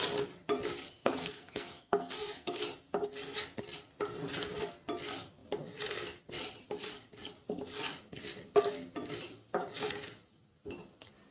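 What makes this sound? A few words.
spatula stirring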